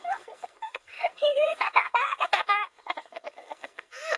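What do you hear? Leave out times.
Children giggling and laughing, in quick runs of high-pitched laughs.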